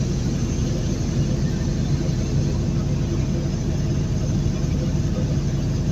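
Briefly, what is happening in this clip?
Truck engine droning steadily inside the cab while it pulls up a grade, over tyre and road noise.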